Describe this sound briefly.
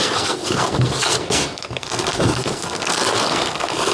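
Plastic wrapping crinkling and a cardboard box rustling and scraping as a radiator is pulled out of its packaging.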